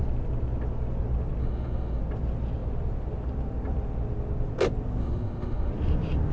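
Truck engine running with a low, steady drone, heard from inside the cab while driving slowly. One sharp click sounds about four and a half seconds in.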